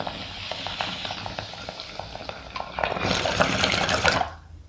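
Glass water bong bubbling as smoke is drawn through it: rapid bubbling that grows louder about three seconds in, then stops abruptly near the end.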